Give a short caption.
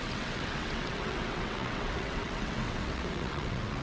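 Heavy rain on a city street: a steady hiss over a low rumble of wind on the microphone.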